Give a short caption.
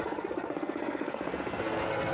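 Gyrocopter in flight.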